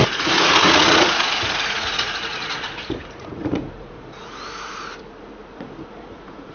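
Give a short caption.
Corded jigsaw running steadily as it cuts a circle through a wooden board, guided by a homemade pivot jig.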